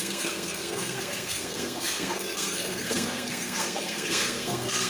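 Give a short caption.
Plastic ketchup squeeze bottle being squeezed hard, squirting and sputtering ketchup and air into a pot in uneven short spurts.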